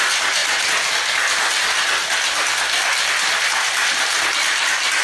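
Ice cubes rattling fast and steadily inside a stainless-steel cocktail shaker being shaken by hand, chilling and mixing a drink.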